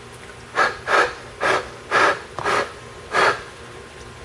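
Six short, hissing puffs of breath in quick succession, about half a second apart.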